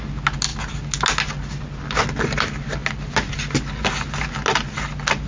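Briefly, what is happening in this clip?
Irregular light clicks and snaps of printed cardstock pieces being punched out of their sheet and handled, with a little crinkling.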